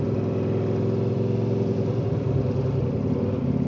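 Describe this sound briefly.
A motorcycle engine running steadily under the rider, with an even, unchanging pitch.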